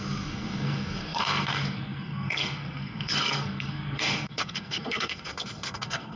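Perforated stainless-steel spatula scraping and knocking against a nonstick kadai as rice balls are tossed in tamarind paste: a few separate scrapes about a second apart, then quicker clattering strokes from about halfway.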